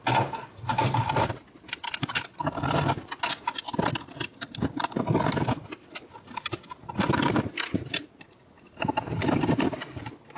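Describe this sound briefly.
Screwdriver driving the screws that fix a motherboard into a steel PC tower case.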